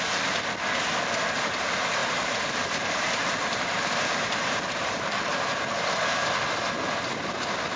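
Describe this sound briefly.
Fendt combine harvester running as it harvests rapeseed.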